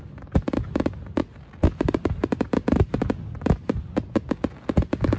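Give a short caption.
Fireworks finale.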